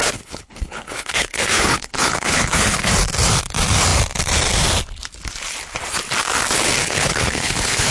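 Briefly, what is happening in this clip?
Velcro hook-and-loop strips being pulled apart by hand again and again.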